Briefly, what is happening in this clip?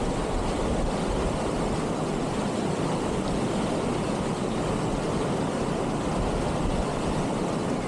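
Fast mountain stream rushing and splashing over rocks in shallow rapids: a loud, steady roar of white water.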